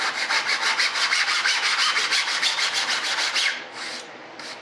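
Sanding block rubbed quickly back and forth over a foam rudder piece, about eight short strokes a second. The steady stroking stops a little before four seconds in, followed by a couple of single strokes.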